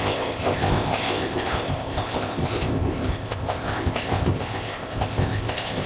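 Seibu 001 series Laview limited express passing close by: a steady rumble of the train with repeated clicks of its wheels over the rail joints.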